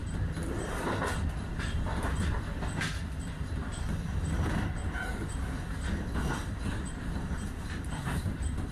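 Electric train running at speed, heard from inside at the front of the car: a steady rumble of wheels on rail, with several irregular knocks from the wheels over the track.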